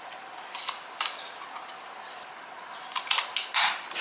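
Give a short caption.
Sharp plastic clicks and snaps from a Mofii wireless mouse being handled: its buttons are pressed and its battery compartment, which holds an AA battery, is worked. They come in several short clusters.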